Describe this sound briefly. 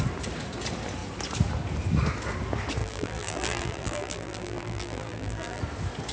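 Store background noise with faint voices, broken by irregular knocks and clicks from handling a camera while walking through the aisles.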